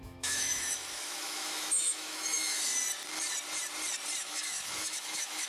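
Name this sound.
table saw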